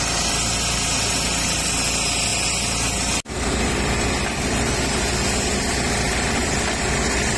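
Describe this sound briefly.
Heavy truck diesel engine running steadily, as from the truck-mounted concrete boom pump and cranes working the site.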